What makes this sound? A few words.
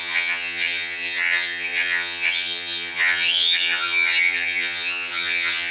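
bird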